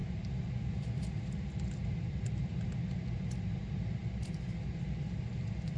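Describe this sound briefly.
A steady low rumble, with faint scattered clicks of a hamster gnawing a wooden chew stick.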